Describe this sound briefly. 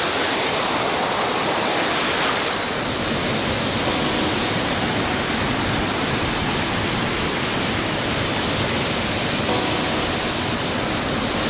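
Steady rush of falling water from a small waterfall on a mountain stream.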